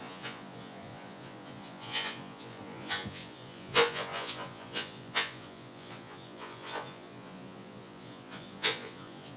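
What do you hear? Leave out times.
Plastic treat-puzzle toy being nosed and pawed by a boxer dog on a tile floor: irregular clicks and knocks of hard plastic.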